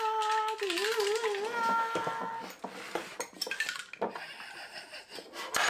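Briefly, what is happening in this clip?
Ice rattling and clinking inside a stainless-steel cocktail shaker as it is shaken by hand.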